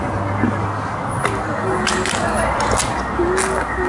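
Outdoor ambience on a phone microphone: a steady low rumble, with several sharp clicks spread through it and a few faint, brief low tones.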